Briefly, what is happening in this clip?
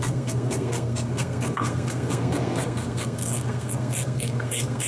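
Merkur 34C HD double-edge safety razor cutting through lathered stubble: runs of quick, crisp scratching strokes with short pauses between them.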